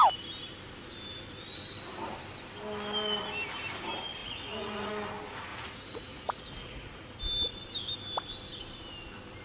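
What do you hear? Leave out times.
Outdoor nature ambience of insects buzzing and birds chirping.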